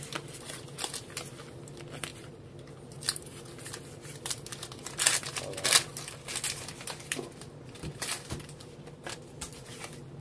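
Pokémon trading cards being handled: flicked through in the hands and dropped onto piles on a table, making a run of light clicks, snaps and rustles, with a few sharper snaps about halfway through, plus some crinkling.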